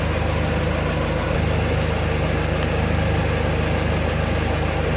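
Proton Wira 1.5 engine idling steadily with the air conditioning switched on while the system takes its refrigerant charge: an even, unchanging low hum.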